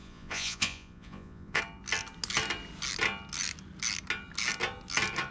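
Socket ratchet clicking in short repeated bursts, about two or three a second, with a light metallic ring. It is unscrewing the spark plug from a Honda CRF50's cylinder head, a plug that was done up tight.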